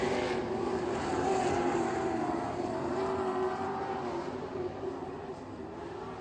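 Dirt-track super stock race cars running under throttle as they race past, the engine sound slowly fading as they pull away around the track.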